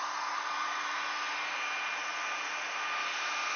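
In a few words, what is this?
hair dryer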